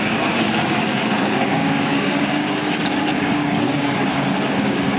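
A pack of VW Gol and Gacel touring cars racing through a bend, several engine notes overlapping in a steady drone.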